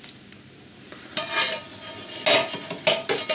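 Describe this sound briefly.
Metal utensil clinking and scraping against dishes as pieces of fried salmon are lifted onto a serving dish: scattered sharp clinks, some with a short ring.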